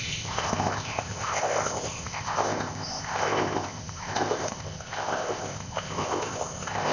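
Footsteps wading through shallow floodwater: a sloshing splash with each stride, a little under two a second.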